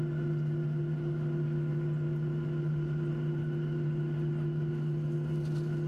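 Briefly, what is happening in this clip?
Steady cabin drone of a Boeing 737-900 taxiing, its jet engines at idle: a constant low hum with a few fainter steady tones above it.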